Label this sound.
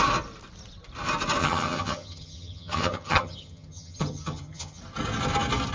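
concrete ring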